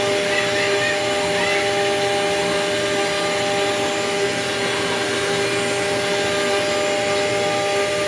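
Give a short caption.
CNC router spindle running steadily with a 2 mm ball-nose bit taking a slow finishing pass in a wooden board, together with a vacuum hose sucking up the chips. Steady hum with a few held tones.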